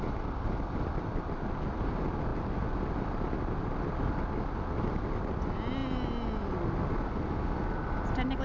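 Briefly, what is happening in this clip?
Steady wind rush and road and engine noise of a Harley-Davidson Pan America motorcycle cruising at highway speed, heard at the rider's camera.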